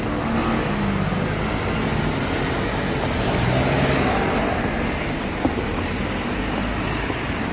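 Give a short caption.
City street traffic: cars and scooters running and passing at an intersection.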